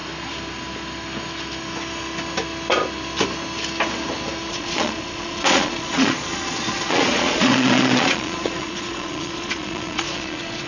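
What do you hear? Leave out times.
Automatic fly ash brick making machine running: a steady hydraulic hum.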